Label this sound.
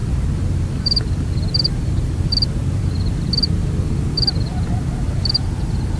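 animal call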